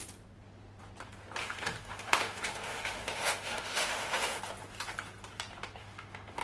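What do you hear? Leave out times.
Stainless steel hand coffee grinder being handled: clicks and rattles, with coffee beans poured into its hopper rattling against the metal.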